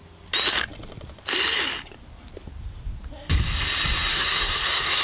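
Cordless drill running in two short bursts, then a longer steady run starting about three and a half seconds in, its bit boring into the rubber sole of a trainer.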